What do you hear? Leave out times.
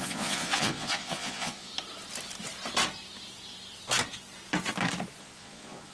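Computer power supplies and sheet-metal parts knocking and clattering as they are shifted by hand in a plastic bin: a run of about seven or eight irregular sharp knocks.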